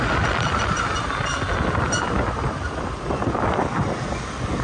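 Honda scooter ridden flat out on a highway: steady engine and road noise under heavy wind rumble on the microphone.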